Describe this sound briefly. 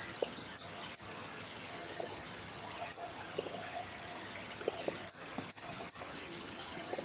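High, sharp chirps of blue-crowned hanging parrots (serindit).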